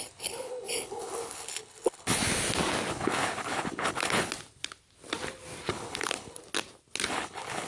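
Dry grass, twigs and soil rustling and crunching as the ground is poked and turned over by hand, with sharp crackles and snaps, starting about two and a half seconds in.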